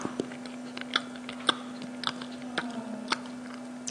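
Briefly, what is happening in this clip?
Close-up sounds of a man eating spaghetti with a fork: chewing and wet mouth sounds with frequent small sharp clicks and scrapes of the fork against the plate, over a steady low hum.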